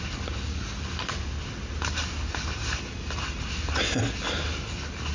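Paper trading cards being flipped through by hand, a faint run of soft slides and small clicks as each card is moved from the front of the stack to the back, with a brief louder sound about four seconds in.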